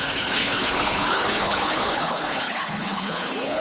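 Chevrolet Malibu station wagon doing donuts: its engine revving hard over tyres squealing on the pavement, the engine pitch rising sharply near the end.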